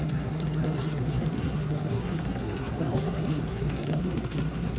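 Inside a light-rail train car running at speed: the steady rumble of the train on the track, with a constant low hum.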